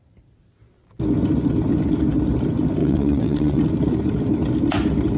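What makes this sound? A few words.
electric kettle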